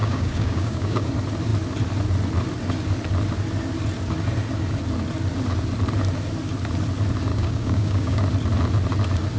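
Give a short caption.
Motor vehicle driving steadily along a gravel forest road.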